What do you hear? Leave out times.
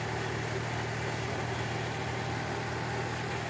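David Brown 880 tractor's diesel engine running under way on the road, warming up on its first run after a service.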